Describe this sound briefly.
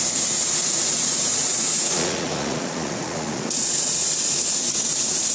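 Arc welding on a steel frame: more than one welding arc crackling and hissing at once.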